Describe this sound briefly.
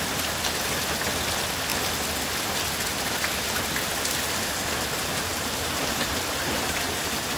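Heavy downpour, about an inch an hour, falling onto a sheet of shallow floodwater and wet leaves: a steady, dense hiss of rain with a fine patter of individual drops.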